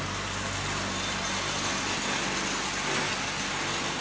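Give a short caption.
Lightweight concrete wall panel extruder running: a steady mechanical drone from its electric motors.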